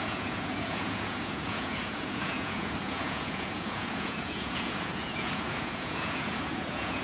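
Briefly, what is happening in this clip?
Steady, high-pitched drone of a chorus of insects, unbroken throughout.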